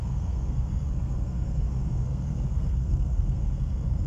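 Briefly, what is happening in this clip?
Steady low rumble of a car's engine and tyres on the road, heard from inside the cabin while driving.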